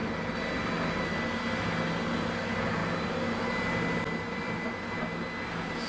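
Triton TSPST450 oscillating belt and spindle sander switched on: its 450 W motor starts at once and spins up within half a second to a steady high whine over a dense running noise. Near the end a wooden block pressed against the moving sanding belt adds a hissing scrape.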